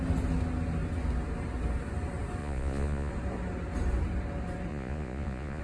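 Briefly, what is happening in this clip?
Cabin noise aboard a Yutong ZK6128BEVG (E12) battery-electric city bus under way: a steady low rumble from the road with a faint steady hum over it.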